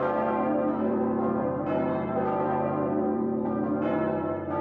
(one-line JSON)
{"title": "Pl. Saint-Vaast, Armentières, France - Armantières - église St-Vaast - volée tutti", "date": "2020-07-01 10:00:00", "description": "Armentières (Nord)\ntutti volée des cloches de l'église St-Vaast", "latitude": "50.69", "longitude": "2.88", "altitude": "18", "timezone": "Europe/Paris"}